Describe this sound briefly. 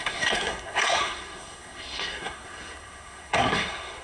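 Ridgid ratcheting die handle being worked to back the threading die off a freshly threaded bronze keel-bolt rod held in a vise: a few separate clicks and metal scrapes.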